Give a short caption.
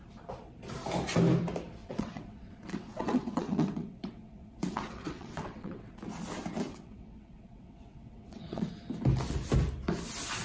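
Cardboard boxes being handled and opened by hand on a table: irregular scraping, rustling and knocks of cardboard.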